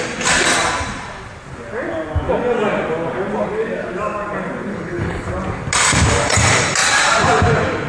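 Steel longsword blades clashing in sparring: a couple of sharp clashes at the start, then a quick flurry of three or four loud clashes about five and a half to seven seconds in, over hall chatter.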